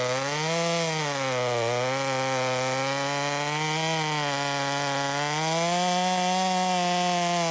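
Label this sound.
chainsaw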